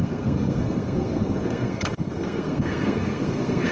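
Wind rumbling on an outdoor microphone, with a single short click about two seconds in.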